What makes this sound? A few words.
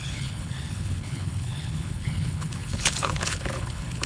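animal calls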